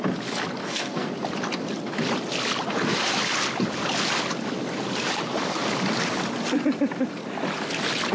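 Water rushing and splashing along the hull of a pedal-driven kayak moving across open sea, with wind on the microphone and scattered light knocks. About seven seconds in there is a quick run of four short pitched sounds.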